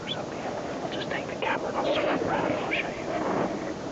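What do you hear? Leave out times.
A man's low, breathy voice close to the microphone, with no clear words.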